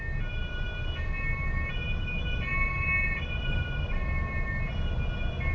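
German police car's two-tone siren, alternating between two pitches about every two-thirds of a second, over the steady low drone of the truck cab.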